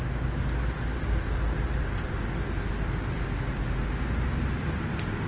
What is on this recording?
Soundscapes > Urban
urban roadside ambience
Outdoor field recording of passing cars with natural ambience, featuring subtle sounds of birds chirping, a couple on a stroll and a bicycle in the background. Recorded on Zoon H4n Pro (stock mics) Main sounds captured at minute: #0:30 car #1:00 couple on a stroll folowing by a car #2:00 car #2:45 car #3:40 bicycle #5:20 bus followed by a car #7:33 car
ambience, background, bicycle, cars, city, couple, environmental, everyday, field, footsteps, life, natural, noise, outdoor, passing, recording, sounds, soundscape, street, traffic, urban, walking